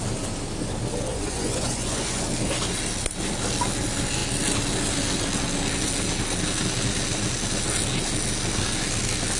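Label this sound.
welding torch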